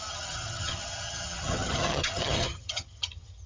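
DC motor of a DIY automatic chicken coop door winding the door upward. It runs steadily and grows louder as it lifts, then cuts off about two and a half seconds in as the door reaches the top. The owner finds the motor a bit underpowered for the job.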